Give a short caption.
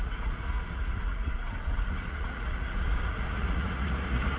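Steady road and wind noise inside the cabin of a Tesla Model S electric car driving along, a low rumble with no engine sound.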